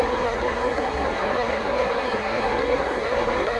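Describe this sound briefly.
Old metal-working lathe running steadily: a deep hum with a steady higher drone over it.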